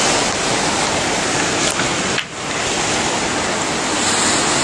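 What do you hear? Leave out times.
Steady rushing roar of tsunami floodwater churning and surging, with wind noise on the microphone, starting abruptly.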